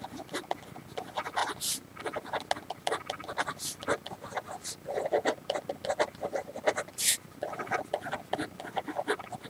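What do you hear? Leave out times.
Pen writing on paper: faint, scratchy handwriting strokes coming in short runs.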